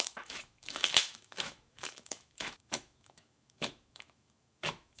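Coated clear jelly cube slime with sponge pieces being pressed, folded and poked by hand, giving a run of short pops and clicks, about two a second, the loudest at the very start and about a second in.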